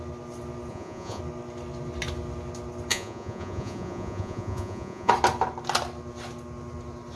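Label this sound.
room tone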